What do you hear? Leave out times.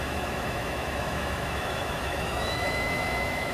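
Wood lathe motor whining steadily as it spins holly pen blanks on a mandrel during CA finishing.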